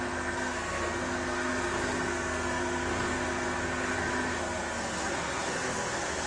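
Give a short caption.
Motorboat engine running steadily under load while towing, with wind and rushing water.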